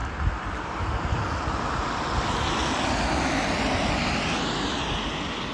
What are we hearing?
Sound effects > Vehicles
Car driving 7
car, hervanta, tampere